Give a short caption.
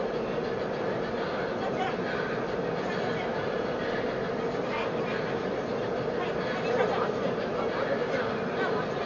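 Running noise of a CRH6A electric multiple unit heard from inside the passenger car: a steady hum with rumble underneath that holds throughout. Voices are heard over it.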